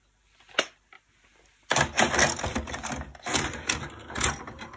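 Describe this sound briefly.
VHS video recorder taking in a cassette: a single click.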